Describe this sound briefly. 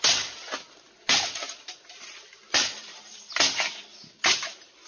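Bamboo being chopped.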